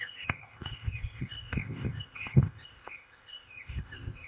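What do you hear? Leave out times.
Many small birds chirping in short, repeated falling notes, over a steady high insect buzz.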